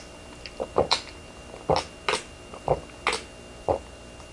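A person drinking soda straight from a can, gulping and swallowing in a row of about eight short, separate sounds, one every half second or so.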